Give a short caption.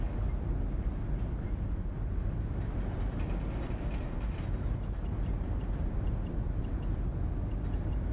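Steady low rumble of a large car ferry's engines and machinery, heard from its open upper deck as it manoeuvres in to berth, with a few faint clicks.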